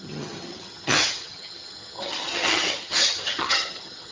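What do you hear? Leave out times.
A pot of lota-stem and dried-fish curry boiling hard in an aluminium pot on a gas burner, giving a steady bubbling hiss. Sharp metal clinks of kitchenware break through it.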